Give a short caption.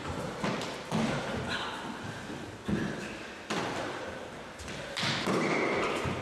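Feet stamping and bodies colliding as two people spar in a martial-arts drill: a series of sudden thuds, about nine in all, echoing in a large bare hall.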